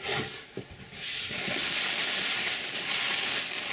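Plastic air-cushion packing pillows rustling and crinkling as hands push and pull them about inside a cardboard shipping box, starting about a second in.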